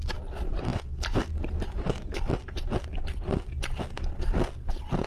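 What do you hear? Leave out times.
Close-up chewing of a mouthful of shaved ice coated in matcha powder.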